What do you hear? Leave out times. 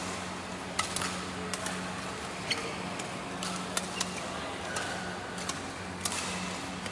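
Badminton rackets striking shuttlecocks on several courts.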